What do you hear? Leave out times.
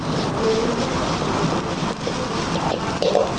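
Fried rice sizzling steadily in a hot steel wok on a gas burner while a metal spatula stirs and scrapes it around the pan.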